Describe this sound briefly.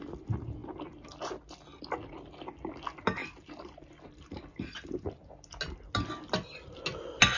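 Close-up eating sounds: wet slurping and chewing of instant ramen noodles, with forks and spoons clinking and scraping on ceramic plates in irregular small clicks, a few of them louder.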